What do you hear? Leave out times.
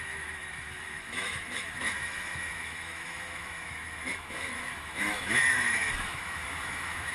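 Dirt bike engine revving up and down as it is ridden over a rough trail, picked up by a helmet-mounted camera.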